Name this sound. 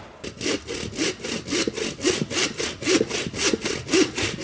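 hand saw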